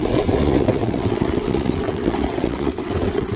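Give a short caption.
A sled sliding fast down a packed snow run, its runners scraping and rumbling over the snow, with wind on the microphone.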